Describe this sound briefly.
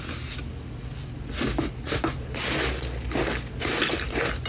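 Slime being kneaded and squeezed by hand: dense, crunchy crackling and squelching.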